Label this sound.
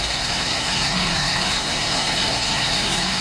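tiller engine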